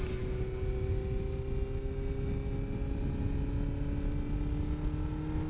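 Suzuki GSX-R 750 K4 inline-four engine running at a steady pace while riding, its note drifting only slightly in pitch, over a low rumble.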